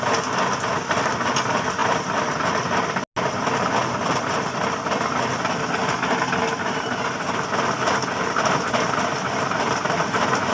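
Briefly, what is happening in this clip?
Concrete pipe spinning machine running.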